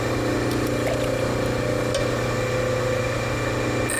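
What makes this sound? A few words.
bench grinder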